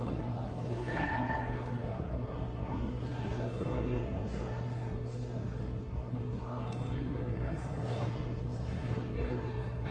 Soundscapes > Indoors
Recording of the ambiance in the Bob & Betty Beyster Building (BBB) on the University of Michigan campus. The recording was captured on the fourth floor of the building by holding the phone over the balcony.